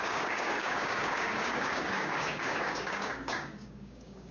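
Applause from many people clapping at once, ending a lecture; it dies away quickly about three and a half seconds in.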